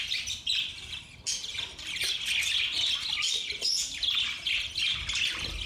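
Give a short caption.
A flock of budgerigars chattering at once: a dense, unbroken stream of short high chirps and warbles from many birds.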